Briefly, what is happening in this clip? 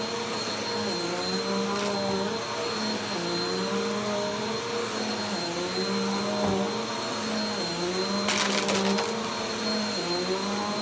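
Bagless upright vacuum cleaner running on carpet as it is pushed back and forth.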